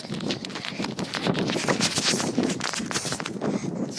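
Hurried footsteps, with the handheld phone's microphone rubbing and knocking against a cotton hoodie, giving a dense, irregular run of scuffs and knocks.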